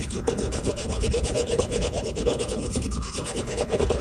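An extra soft pastel stick scribbled back and forth on gray mixed media paper: faint, quick, repeated scratchy strokes.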